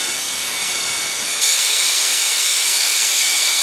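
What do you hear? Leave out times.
Rolls-Royce Marine Spey gas turbine running steadily on a test stand.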